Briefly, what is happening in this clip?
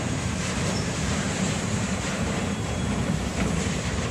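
Freight cars rolling past on the track: a steady rumble of steel wheels on rail with scattered sharp clicks and a couple of brief wheel squeals, slowly getting quieter.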